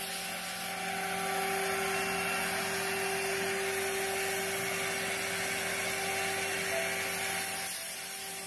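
CNC router spindle running with a steady high whine as its bit cuts the outer perimeter of a sign from sheet material, with a constant hiss of cutting over it. The cutting noise eases briefly about a second before the end.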